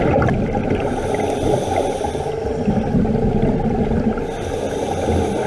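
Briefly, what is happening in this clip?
Scuba breathing underwater, heard muffled through a camera housing.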